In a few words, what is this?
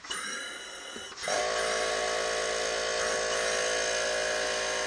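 air compressor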